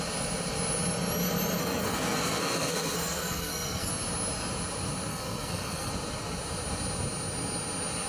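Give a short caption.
Model jet turbine engines running with a steady rushing noise and a high whine.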